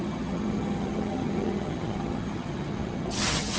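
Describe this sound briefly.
Amtrak Acela trainset moving slowly past with a steady hum and rumble. There are sharp hisses of compressed air.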